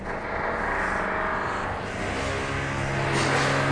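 A steady mechanical drone like a running motor sets in just after the start. A low steady hum joins it about halfway through.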